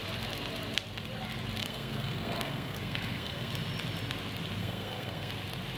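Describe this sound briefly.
Oil sizzling and crackling around paniyaram balls frying in a cast-iron kuzhi paniyaram pan.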